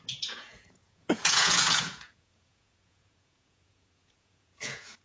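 Dice rolling and rattling on a table: one sudden clatter lasting about a second, then a shorter, fainter rattle near the end. The tail of laughter comes first.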